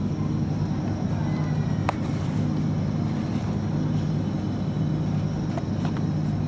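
Steady low mechanical hum of a supermarket's open refrigerated display case, with a faint high whine above it. A sharp click about two seconds in and a few light ticks near the end come from the egg cartons being handled.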